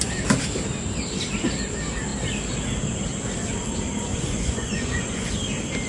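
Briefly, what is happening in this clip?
Many birds calling: short chirps and whistles scattered through the whole stretch, over a steady high-pitched hum and constant background noise.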